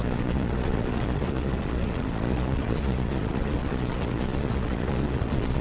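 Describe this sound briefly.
Motorcycle being ridden at steady speed: a constant low rumble of engine and passing air, with a faint steady hum that fades in and out.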